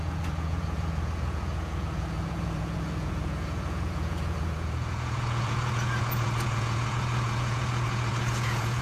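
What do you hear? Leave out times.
Cummins 5.9L diesel engine of a Freightliner MB-55 trolley idling steadily.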